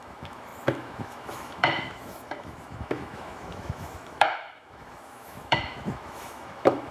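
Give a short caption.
Rolling pin working a sheet of dough back and forth on a floured countertop.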